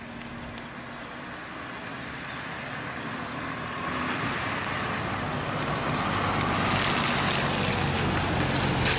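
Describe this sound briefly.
Car driving on a wet road: engine running and tyres hissing on the wet pavement, growing gradually louder as it comes closer.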